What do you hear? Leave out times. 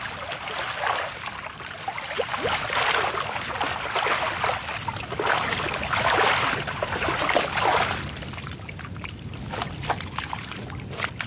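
A person wading and crawling through wet mud and shallow water: splashing, sloshing and squelching. It starts quietly with scattered small clicks.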